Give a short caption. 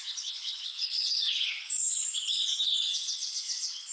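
A songbird singing.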